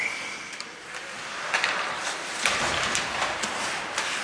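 Ice hockey play: skates scraping the ice and several sharp clacks of sticks and puck, with a short steady high tone just after the start.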